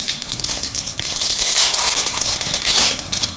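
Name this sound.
card pack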